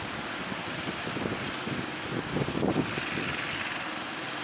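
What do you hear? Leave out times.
Steady rush of breaking sea surf with wind buffeting the microphone.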